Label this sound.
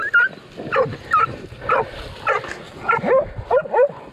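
dog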